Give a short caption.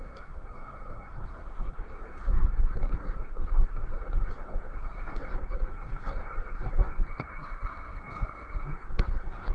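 Fishing boat's engine running steadily, with wind buffeting the microphone in low rumbling gusts and scattered sharp knocks.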